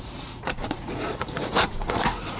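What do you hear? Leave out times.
Hands handling and opening a cardboard box: a run of taps, knocks and scrapes on the cardboard.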